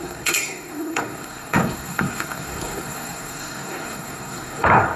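Light kitchen handling at a saucepan: a few sharp clicks and taps from the measuring cup and utensils against the pot, then a louder metallic clank with a short ring near the end.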